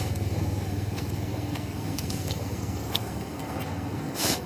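A low steady rumble with faint, scattered small clicks and smacks of people eating by hand, and a brief soft rustle about four and a half seconds in.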